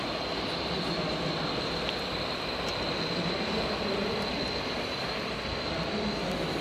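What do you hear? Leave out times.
Radio-controlled scale tractor running as it hauls a soil-loaded tipper trailer, a steady drive noise with a thin high whine, over the steady hubbub of an exhibition hall.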